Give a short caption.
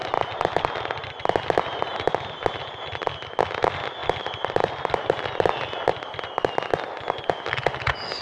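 Fireworks display.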